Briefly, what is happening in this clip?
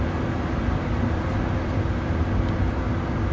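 Steady in-flight flight-deck noise of a Bombardier Challenger 350 business jet: the rush of air over the airframe and the hum of its twin Honeywell HTF7350 turbofans, with a few steady low hums.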